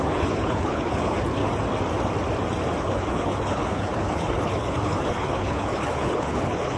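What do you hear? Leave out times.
Steady rush of the Yuba River's current flowing fast past the gravel bank.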